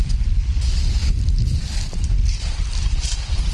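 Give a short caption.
A small freshwater stream runs over pebbles into the sea with a steady rush of water.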